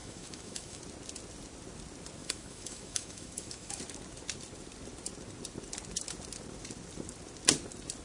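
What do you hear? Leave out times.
Fireplace fire crackling: irregular sharp pops and snaps over a soft, low hiss, with a handful of louder pops scattered through.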